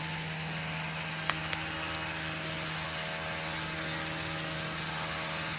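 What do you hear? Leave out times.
Steady engine hum holding one pitch.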